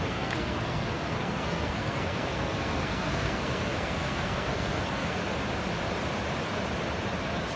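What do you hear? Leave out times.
Ocean surf breaking and washing steadily onto a beach, with wind buffeting the phone's microphone.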